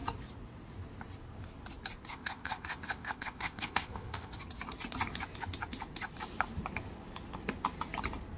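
Wooden chopsticks stirring and scraping soft-set scrambled egg in a small nonstick frying pan, a quick, uneven run of light clicks and taps against the pan. The clicks are sparse at first and come thick and fast from about one and a half seconds in.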